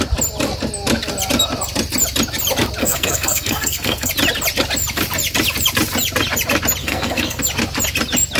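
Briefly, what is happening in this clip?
Manual backpack sprayer spraying tick poison onto a calf.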